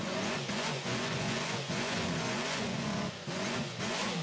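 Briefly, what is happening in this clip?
The 1.5-litre supercharged V16 engine of a 1953 BRM V16 Mk2 racing car at full cry, plausibly recorded on board.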